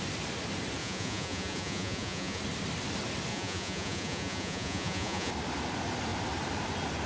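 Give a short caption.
Mountain stream water rushing and cascading over bare rock slabs, a dense, steady rush at close range.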